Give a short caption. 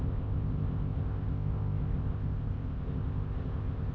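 Fiat Abarth 500 Esseesse's 1.4-litre turbocharged four-cylinder engine running under load as the car is driven, heard inside the cabin.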